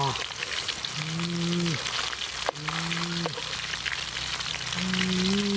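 Two whole fish frying in hot oil in a metal wok, a steady sizzling crackle, with a click of the metal spatula against the pan about two and a half seconds in. A low, steady-pitched hum-like tone comes in four times, the last and longest about two seconds.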